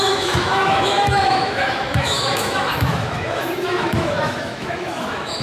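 Basketball bouncing on a hardwood gym floor during play, a low thump every half second to a second, echoing in the large hall. Indistinct shouting voices sound over it.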